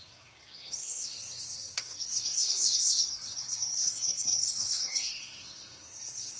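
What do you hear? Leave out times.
A small songbird singing.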